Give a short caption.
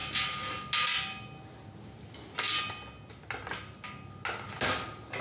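Scattered light metallic clicks and clinks at an irregular pace.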